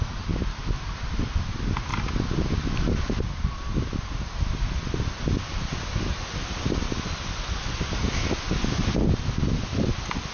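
Strong wind buffeting the microphone: a gusty low rumble that surges and drops irregularly, strongest a little after nine seconds in.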